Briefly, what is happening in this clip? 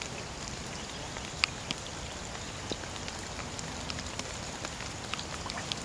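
Light rain: scattered raindrops tapping on the Garmin VIRB 360 camera housing at irregular intervals over a soft steady hiss.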